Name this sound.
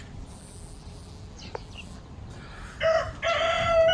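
rooster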